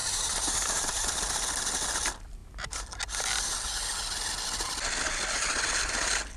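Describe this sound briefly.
Toy RC rock crawler's electric motor and gears whirring as its tyres scrabble on loose dirt, struggling for grip on the slope.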